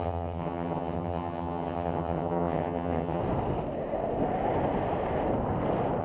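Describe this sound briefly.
Steady, loud wind buffeting on the microphone of a mountain biker's action camera during a fast downhill ride, mixed with the rolling noise of the bike.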